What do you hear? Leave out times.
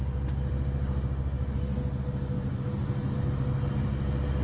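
Metrolink bilevel passenger coaches rolling past as a commuter train pulls out.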